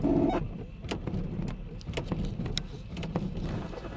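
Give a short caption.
Thunderstorm ambience.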